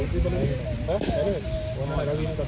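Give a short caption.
People talking near the microphone, too indistinct to make out.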